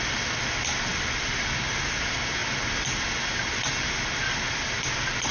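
Six short, isolated computer mouse clicks at irregular intervals over faint room tone.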